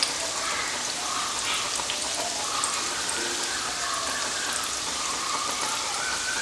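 Hot oil sizzling steadily around pieces of maida cake dough deep-frying in a pan over a low flame.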